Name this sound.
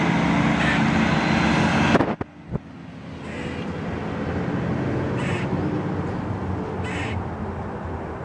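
squirrel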